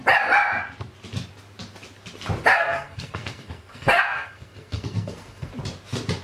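Kooikerhondje puppy barking: three short, high barks spaced a second or more apart, with softer sounds in between.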